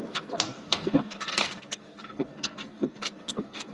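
Light, irregular metal clicks and scrapes as a hand tool works the hydraulic lifters out of their bores in a V8 engine block.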